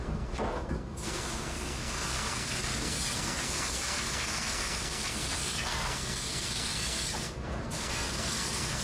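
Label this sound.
sink sprayer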